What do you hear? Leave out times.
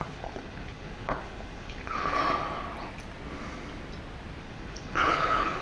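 Close-miked mukbang eating sounds.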